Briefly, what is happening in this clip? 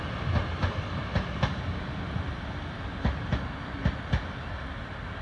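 Passenger coaches of a departing train rolling away over the track.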